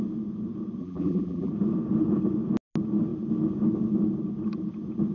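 Steady low engine drone over a rough rumble, with a brief dropout of all sound about two and a half seconds in.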